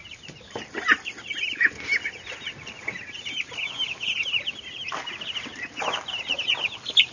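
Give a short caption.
A group of young Cornish Cross meat chicks peeping without a break, many quick high peeps overlapping, with some soft rustling in the straw bedding.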